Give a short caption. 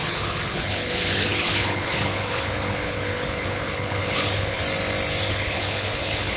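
Pressure-washer pump running with a pulsing hum while its water jet hisses onto a split-AC outdoor unit's condenser coil.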